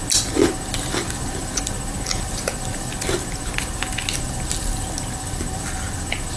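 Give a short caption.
Sporadic small clicks and crinkles from a freezer pop's plastic sleeve being squeezed and handled while it is eaten, with a few louder clicks now and then.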